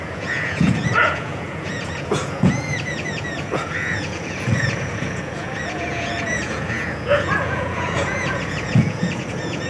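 Birds chirping and calling, many quick high chirps repeating, with a few short sharp sounds scattered through.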